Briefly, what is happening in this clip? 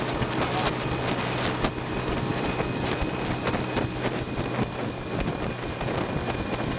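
Small open motorboat's engine running with a steady low hum at cruising speed, mixed with wind buffeting the microphone and water rushing past the hull.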